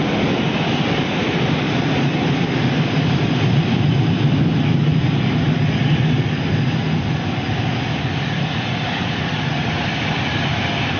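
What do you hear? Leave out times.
Passenger train running along the track, heard from a carriage window.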